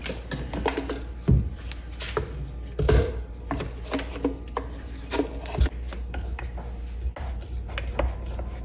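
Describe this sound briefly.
Irregular clicks, taps and scrapes of a plastic recoil starter housing and a screwdriver being handled and fitted on a small two-stroke engine.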